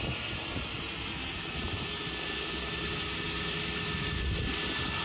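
2003 Nissan Frontier's engine idling steadily just after a cold start in sub-zero cold.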